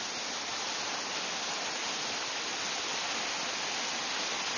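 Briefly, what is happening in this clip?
Waterfall cascading over rock into a pool, a steady unbroken rush of water.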